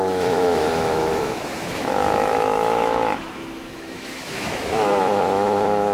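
Harbor seal pup calling: three long, wavering cries, with the wash of surf behind.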